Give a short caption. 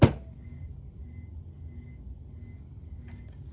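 A plastic squeeze bottle of puffy paint being knocked nozzle-down, in quick runs of sharp taps.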